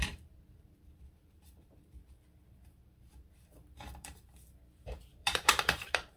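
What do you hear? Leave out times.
Paper and craft tools being handled on a desk: rustling, rubbing and scraping of paper with scattered sharp clicks and taps.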